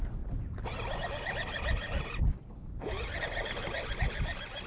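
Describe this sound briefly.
Baitcasting reel being cranked on a swimbait retrieve.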